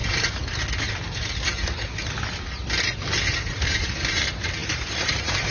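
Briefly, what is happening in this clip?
Bicycle rolling over a rough brick-paved path: a dense crackle and rattle of the tyres on the uneven surface over a steady low rumble of wind on the microphone.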